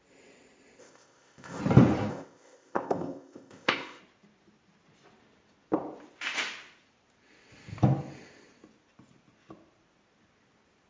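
Wooden cart parts being handled and set down on a workbench: a string of irregular wooden knocks and short scrapes, the loudest about one and a half seconds in, a few more over the next several seconds.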